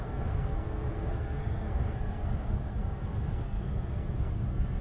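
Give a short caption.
Steady low rumble of a moving road vehicle.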